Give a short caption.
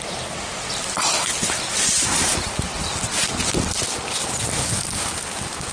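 Scattered small metallic clicks, knocks and scrapes of locking pliers gripping and twisting a seized, rounded-out screw in an aluminium tailgate hinge, which is refusing to turn.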